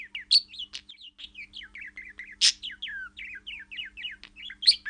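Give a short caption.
Budgerigar warbling.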